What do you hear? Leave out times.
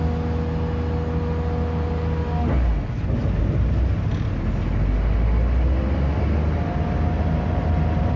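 An engine running at a steady idle, with an even hum.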